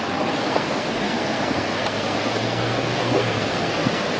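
Flowing river water, a steady even rushing.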